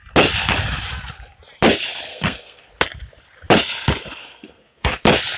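Consumer fireworks going off in quick succession: about ten sharp bangs, roughly two a second, each trailing off in a short hiss.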